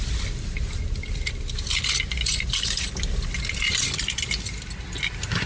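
A bunch of keys jangling in quick clinks, mostly between about one and a half and four seconds in, over a steady low rumble.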